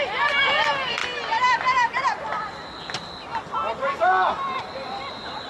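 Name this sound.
football players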